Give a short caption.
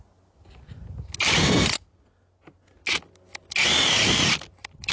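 Cordless drill running in five short bursts.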